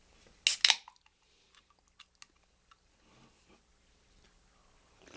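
An aluminium beer can cracked open about a second in, a sharp pop and short fizz, followed by faint clicks as the can is handled and a sip of beer near the end.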